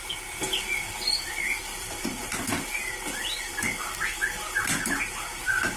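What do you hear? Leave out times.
Small birds chirping in short, high, quick calls.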